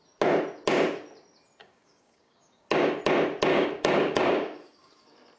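Hammer striking the handle end of a flat-blade screwdriver, driving the blade into the slot of an old, painted-over slotted hinge screw so it will grip: two sharp blows about half a second in, then five quick blows a couple of seconds later.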